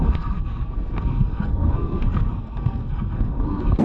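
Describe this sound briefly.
Small outboard motor running steadily as it pushes an inflatable boat across open water.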